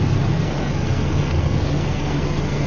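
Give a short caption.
Hyundai H-1 van's engine idling steadily as it warms up, a constant low hum.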